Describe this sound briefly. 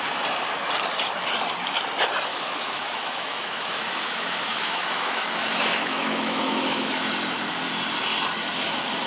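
Steady outdoor background noise with scattered short rustles and crackles of dry leaves as macaques move about on the leaf-littered forest floor.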